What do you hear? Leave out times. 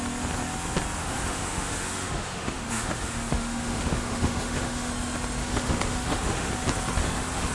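BMW SpecE46 race car's inline-six engine running hard at speed, heard from inside the stripped cockpit with heavy wind and road noise.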